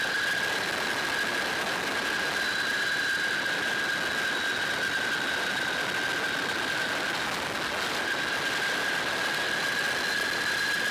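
Flex-wing microlight trike's engine and propeller running steadily at cruise, mixed with heavy wind rush over the microphone and a steady high-pitched whine.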